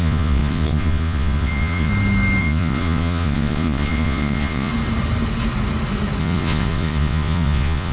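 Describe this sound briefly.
Helicopter engine and rotor running down, the pitch of the whine falling slowly and steadily, typical of a shutdown after landing.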